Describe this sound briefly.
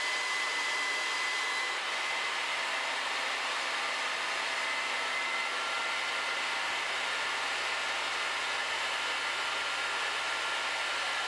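Handheld leaf blower running steadily, blowing air into the compressor inlet of a turbocharger-based turbojet: a high, steady whine over a loud rush of air.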